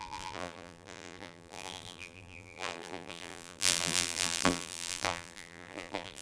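Someone rummaging through stored tools and supplies: scattered clicks and knocks with a brief high squeak, then a louder rustling clatter about four seconds in.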